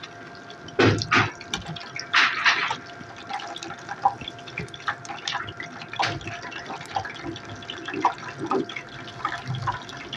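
Fish pieces frying in hot oil in a steel pan: scattered crackling and spitting, with a few louder sharp pops about a half to two and a half seconds in.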